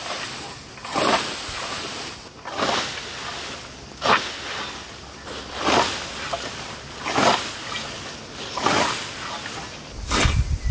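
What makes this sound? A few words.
scythe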